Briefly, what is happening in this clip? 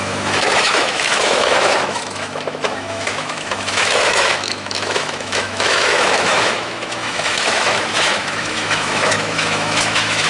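A Case tracked excavator's diesel engine running steadily as its bucket tears into a wood-frame house, with repeated cracking and crashing of splintering timber and falling debris.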